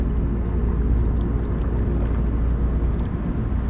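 Water splashing and trickling around a canoe moving on a river, with a few small drips or ticks over a steady low rumble.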